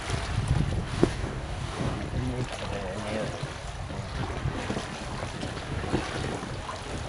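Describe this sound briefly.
Wind buffeting the microphone over water lapping against a concrete seawall and a foam raft, a steady low rumble that swells and eases in gusts.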